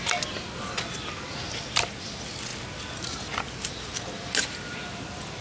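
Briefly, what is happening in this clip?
Raw chicken pieces dropped into a metal bowl.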